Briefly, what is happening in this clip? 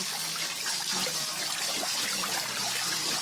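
Steady rush of moving, splashing water.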